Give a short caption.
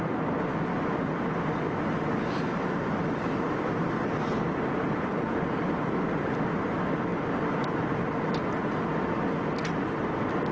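Steady rush of engine and airflow noise heard inside an airliner cabin in flight, with a low hum under it and a few faint ticks now and then.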